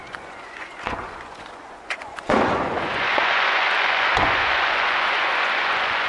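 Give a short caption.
Fireworks display: aerial shells bursting with about a dozen sharp bangs, some coming in quick pairs, and three long stretches of dense crackling hiss between them.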